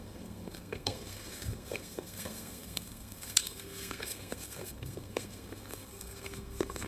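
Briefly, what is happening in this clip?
Close-miked biting and chewing of a shawarma in lavash flatbread.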